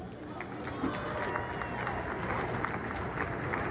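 Arena crowd chatter with the quick footfalls of a group of dancers in sneakers jogging across a hardwood basketball court, heard as many short, sharp ticks.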